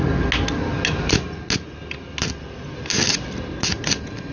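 Stick-welding electrode of a Morris 160 A inverter welder tapped and scratched on a steel motor casing to strike an arc at 20 amps. It gives a series of sharp clicks and brief crackles, with a longer sputter about three seconds in. The arc keeps failing to hold, with a current that seems too low.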